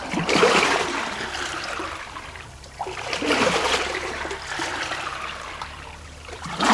Novigrad, Croatia - square hole
sounds of sea from near the square hole, pebbles and sea foam
18 July 2013, ~22:00